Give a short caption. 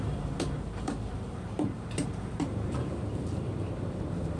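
Steady low drone of a fishing boat's engine, with about a dozen irregular sharp knocks and clicks from crew handling lobster nets on deck, bunched in two spells.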